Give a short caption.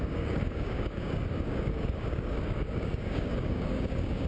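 Car driving at steady speed, heard from a camera mounted on the outside of the body: a steady rumble of wind buffeting and tyre noise, with the engine running faintly underneath.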